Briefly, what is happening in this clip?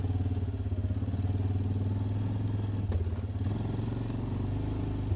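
ATV engine running while riding a muddy, rutted trail, its pitch rising and falling with the throttle.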